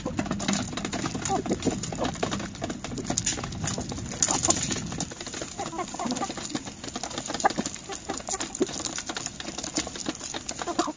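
A flock of chickens clucking as they feed, with frequent sharp clicks of pecking on gravel and a metal tray.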